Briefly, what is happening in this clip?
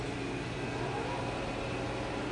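Haas VF-4 vertical machining center powered up and idling.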